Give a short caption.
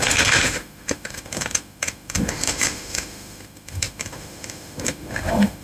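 Plastic Lego pieces clicking and rattling as a Lego train carriage is handled and pieces are pressed back into place.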